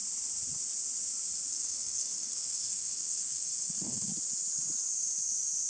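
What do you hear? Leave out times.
A loud, steady, high-pitched chorus of summer cicadas droning continuously in the trees.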